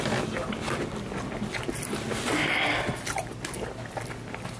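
Close-up chewing and biting of a mouthful of crisp lettuce salad, with small crunches and mouth clicks. About two and a half seconds in there is a louder, noisier crunch.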